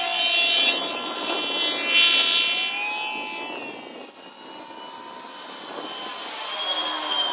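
Electric motor and propeller of a 1600 mm radio-controlled P-51 Mustang model in flight: a whine that drops in pitch as the plane passes, at the start and again about two and a half seconds in. It fades around the middle and grows louder again near the end.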